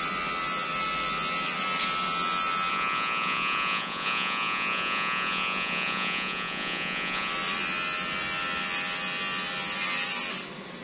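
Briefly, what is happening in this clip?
Small handheld electric hair clipper running steadily with a high whine, clipping a baby monkey's belly fur.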